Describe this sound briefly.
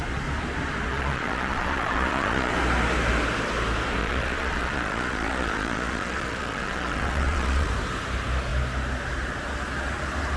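Road traffic on a multi-lane city street.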